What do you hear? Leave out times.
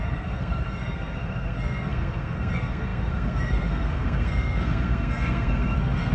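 Norfolk Southern freight train's lead diesel locomotives rumbling past at low speed.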